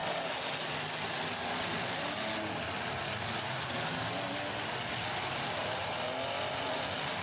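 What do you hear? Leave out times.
Several compact demolition derby cars' engines running and revving together, their pitches rising and falling as the cars manoeuvre and ram one another, over a steady haze of noise.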